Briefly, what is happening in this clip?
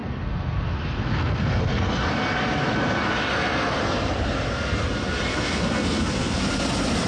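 Airbus A380-841's four Rolls-Royce Trent 970 turbofans on final approach, passing close by.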